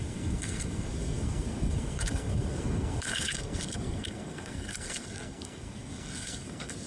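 Wind rumbling on the microphone, easing after about four seconds, with scattered sharp clicks and scratches; the loudest is a short crackling burst about three seconds in.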